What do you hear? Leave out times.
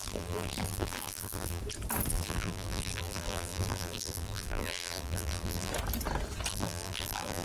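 Close-miked eating by hand: wet chewing and mouth clicks as rice and fish head curry are chewed, with irregular sharp smacks and a few longer smeary sounds, over a steady low hum.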